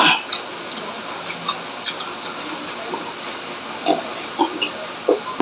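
A person drinking water from a glass mug: a loud short burst right at the start, then small wet mouth clicks, sips and swallows scattered through, with a sharper click near the end.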